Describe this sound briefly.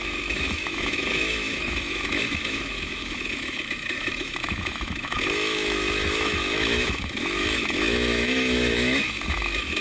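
KTM 300 two-stroke enduro motorcycle engine being ridden hard on rough trail, its pitch rising and falling over and over as the throttle is blipped and rolled off. Rattling of the bike and steady wind hiss on the on-bike camera run underneath.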